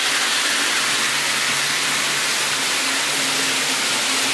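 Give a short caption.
N scale model trains running on the layout's track: a steady rushing hiss of wheels rolling on rail, with a faint motor hum that now and then changes pitch.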